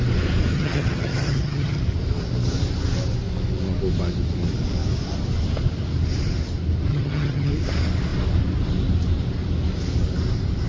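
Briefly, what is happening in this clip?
A large catamaran ferry's engines running with a steady low drone, while wind gusts buffet the microphone.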